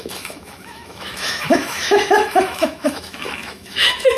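Seven-week-old pug puppy being tickled: faint scratching of its claws on a wooden floor, then a quick run of short, high squeaks about two seconds in, and a few more near the end.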